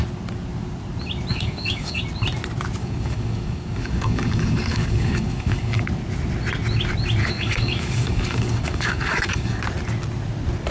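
A songbird calling twice, each call a quick run of four or five short rising chirps, faint over a low traffic rumble and the scattered clicks and rustles of photo cards and plastic sleeves being handled.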